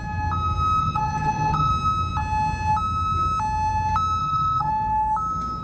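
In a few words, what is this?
siren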